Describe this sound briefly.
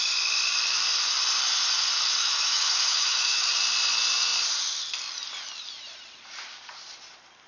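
Corded electric drill with a 3/16 inch bit running and boring a pilot hole through a cheek-rest drill bushing into a rifle stock.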